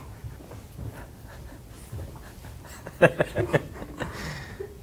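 A man's short burst of laughter about three seconds in, a few quick chuckles, over quiet room tone with faint rustling.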